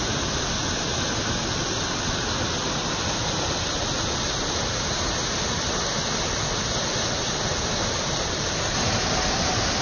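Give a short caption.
Steady rush of running water.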